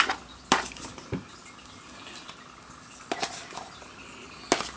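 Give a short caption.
Mixing bowl and spatula knocking and scraping as thick ice cream mixture is tipped and scraped out into a plastic tub. The sharp clacks come irregularly.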